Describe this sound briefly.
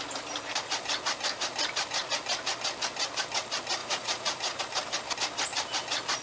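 Small motor spinning a miniature chaff cutter's flywheel and blade through a string belt while it chops grass leaves.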